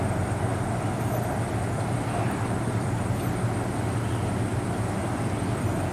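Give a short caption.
Distant steady drone of an Alsthom diesel-electric locomotive hauling a passenger train slowly over a trestle bridge, with a thin high whine above it.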